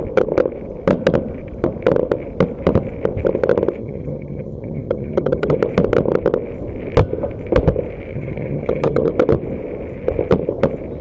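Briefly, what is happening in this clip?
Fireworks salute: aerial shells bursting in a fast, irregular run of sharp bangs, thicker in some stretches than others.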